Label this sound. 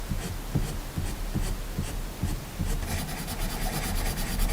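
colored pencil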